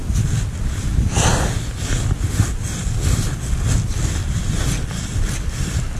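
Wind buffeting the microphone in a steady low rumble, over the crackle and rustle of gloved hands crumbling a clod of damp soil, with a louder scrape about one and a half seconds in.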